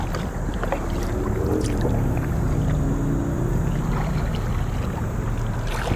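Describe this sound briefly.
Kayak paddling: the double-bladed paddle dipping and pulling through calm water, with splashes and light knocks at each stroke over a steady low hum.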